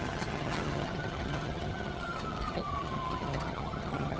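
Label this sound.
ambulance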